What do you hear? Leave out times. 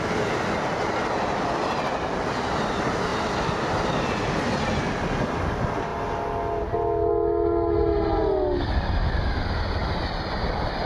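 Amtrak passenger train's multi-chime horn sounding the grade-crossing signal, long, long, short, long.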